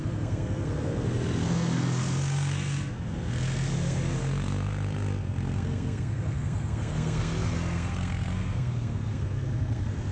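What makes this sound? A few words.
ATV engine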